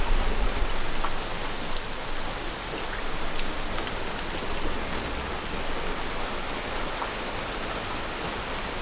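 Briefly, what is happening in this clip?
Steady rain falling on wet patio paving and garden: a continuous, even hiss.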